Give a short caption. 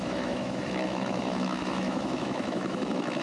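Helicopter's engine and two-blade main rotor running loud and steady as it hovers low and settles to land.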